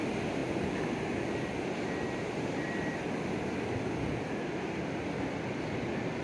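Steady rush of ocean surf on the beach.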